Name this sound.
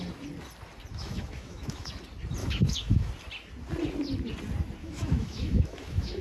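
birds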